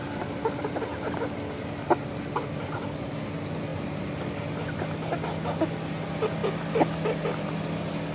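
A flock of 11-week-old chickens making soft, short clucks and calls while feeding, with a few sharp clicks among them. A steady low hum runs underneath and gets louder about three seconds in.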